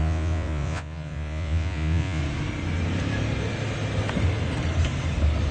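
Competition off-road 4x4's engine running as the truck drives down a muddy hillside track, a steady low rumble. A single sharp click about half a second in.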